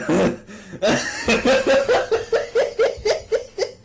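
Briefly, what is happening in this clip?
A person laughing in long runs of quick bursts.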